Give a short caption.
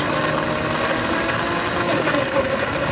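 Commercial countertop blender switching on abruptly and running steadily, crushing ice and fresh fruit chunks into juice.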